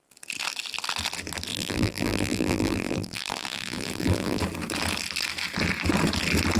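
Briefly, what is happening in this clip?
Dry soap shavings crushed and crumbled between the fingers: a dense, crisp crunching and crackling of many small flakes. It comes in two long spells.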